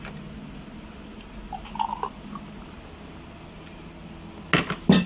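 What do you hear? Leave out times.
Stemmed glasses of strawberry milk being set down and moved on a glass-topped table.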